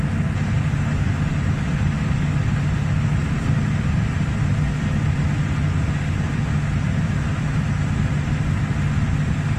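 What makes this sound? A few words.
combine engine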